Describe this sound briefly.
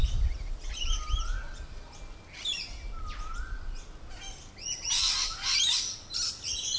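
Several birds calling in a busy chorus of short, high chirps and shrill calls.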